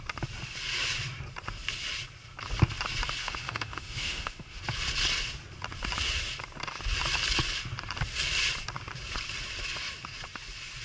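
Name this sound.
skis on snow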